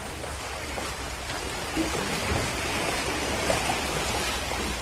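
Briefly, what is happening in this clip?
Sea waves washing against the shore, with wind rumbling on the microphone.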